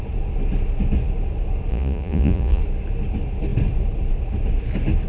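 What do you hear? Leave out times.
Steady low rumble inside a standing passenger train carriage.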